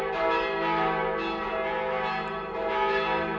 Katedralna, Opole, Poland - (43) The cathedral bells
Binaural recording of the cathedral bells in Opole.
recorded with Soundman OKM + Zoom H2n
sound posted by Katarzyna Trzeciak